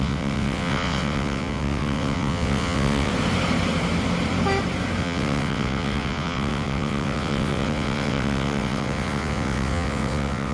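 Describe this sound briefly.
Terex RH170 mining front shovel running under load as it swings and digs: a steady, deep engine drone.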